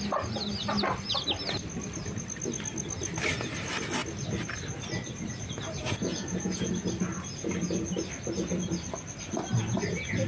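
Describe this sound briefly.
Free-range chickens clucking amid many short, quick, high chirps.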